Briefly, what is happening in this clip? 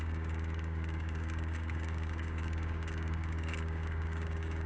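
Cessna 172's piston engine and propeller running at a steady drone, heard inside the cabin in flight.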